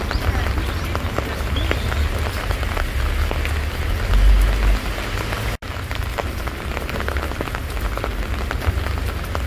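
Rain falling on wet pavement and puddles, a steady patter made of many small drop ticks. A low rumble swells briefly about halfway through.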